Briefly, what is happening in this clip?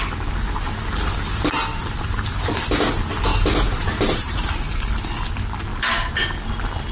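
A spoon stirring and clinking against a kadai as a thin tamarind gravy bubbles at a simmer, with several sharp clinks scattered through.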